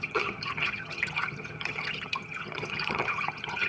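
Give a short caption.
Chicken broth pouring in a steady trickling stream from a carton into a slow cooker crock, landing on chicken and the liquid already in it.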